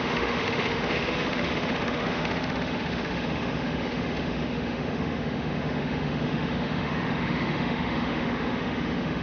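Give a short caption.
A helicopter passes overhead, its rotor and engine sound slowly shifting in pitch, over the steady drone of a sailboat's inboard engine motoring under way.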